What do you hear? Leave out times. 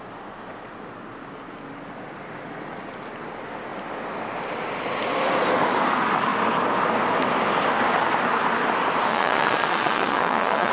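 Cars passing on a multi-lane road.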